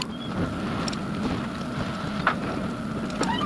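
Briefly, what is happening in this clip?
Steady motor hum from the milling-machine setup, with a few sharp clicks and a couple of short rising squeaks, while graduation lines are scribed into a metal dial ring with a pointed scriber.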